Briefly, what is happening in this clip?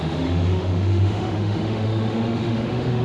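Interior of an Ikarus 280 articulated bus.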